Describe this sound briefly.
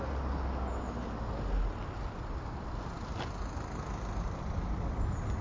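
Outdoor street ambience: a steady hiss over a low rumble of distant traffic, with a few faint short bird chirps.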